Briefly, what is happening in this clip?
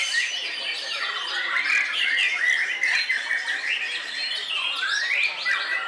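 Many caged white-rumped shamas (murai batu) singing over one another in competition: a dense, unbroken tangle of rapid whistles, chatters and trills.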